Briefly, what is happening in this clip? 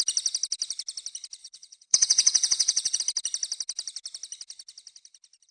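A high, rapid, evenly pulsed bird-like trill that swells and slowly fades.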